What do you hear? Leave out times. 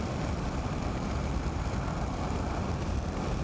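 Steady road and engine noise heard inside a moving vehicle at motorway speed.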